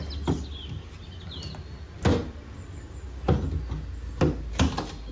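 Stanley claw hammer knocking against the wooden bottom and back of an old dresser, about six sharp knocks with the loudest a little after two seconds in, as the damaged backing is worked loose to be pried off.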